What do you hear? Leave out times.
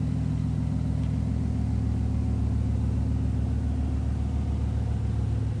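BMW i8's 1.5-litre turbocharged three-cylinder petrol engine idling steadily, with no revving.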